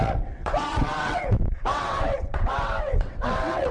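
A man's voice loudly chanting a string of drawn-out, shouted syllables in the manner of a football supporters' chant.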